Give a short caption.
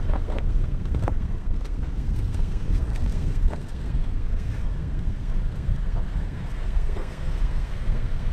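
Wind buffeting the microphone in a loud, gusting rumble.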